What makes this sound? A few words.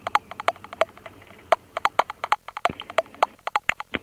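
clicks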